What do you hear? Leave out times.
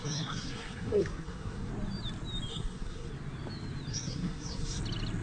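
Wild birds chirping, with many quick gliding whistles and a few short rattles, over a low steady rumble.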